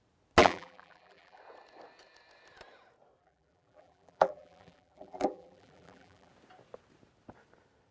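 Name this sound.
revolver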